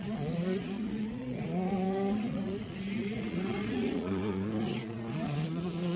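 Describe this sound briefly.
Several dirt bike engines revving together, their pitches rising and falling as the throttles are worked.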